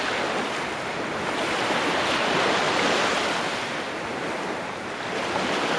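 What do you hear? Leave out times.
Small waves breaking and washing up a sandy beach.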